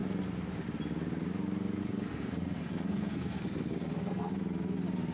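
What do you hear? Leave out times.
A motor vehicle engine runs close by.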